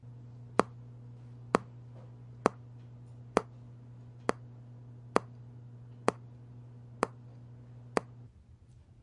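Wall clock ticking about once a second: ten sharp ticks over a faint steady hum, both stopping about eight seconds in.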